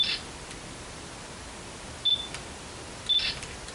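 Three short, high-pitched chirps over faint room noise: one at the very start, one about two seconds in and one about three seconds in, each a brief steady tone with a quick click-like burst.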